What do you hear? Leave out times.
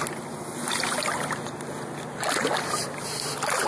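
Lake water splashing and lapping right at the microphone, with a few short splashes standing out over a steady wash.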